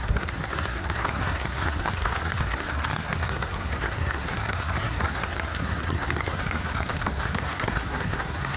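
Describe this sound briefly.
Steady rain falling on a wet street, with many small, sharp drop ticks close by.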